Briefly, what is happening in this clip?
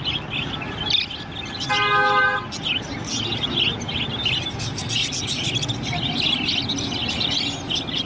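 A flock of budgerigars chattering and warbling, a dense, continuous stream of overlapping chirps.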